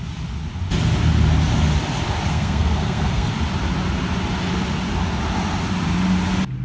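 Low ambient background rumble with a faint hum. A louder, hissier stretch of noise begins abruptly about a second in and cuts off just as abruptly near the end.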